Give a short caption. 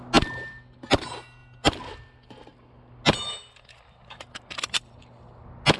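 Glock 34 9mm pistol firing about nine shots at uneven spacing.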